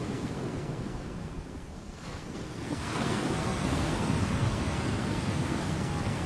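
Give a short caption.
Pacific surf washing over a beach of smooth volcanic boulders and pebbles.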